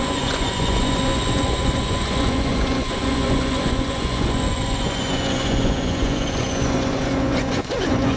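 Electric RC monster truck's motor and geartrain whining steadily as it drives over grass, with a few knocks about seven and a half seconds in and the whine sweeping up and down near the end as the throttle changes.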